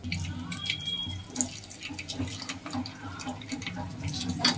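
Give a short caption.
Cabbage pakoda batter deep-frying in hot oil in a kadai: the oil sizzles with many sharp crackles and pops.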